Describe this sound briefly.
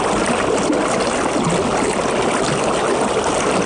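Flowing stream water running steadily.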